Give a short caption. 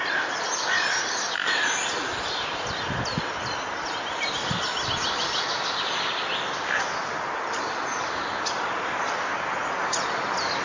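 Small songbirds singing.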